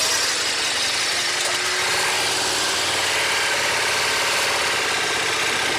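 KTM Super Duke GT's 1301 cc V-twin engine running at low revs as the motorcycle pulls away from a standstill, with its pitch rising slightly.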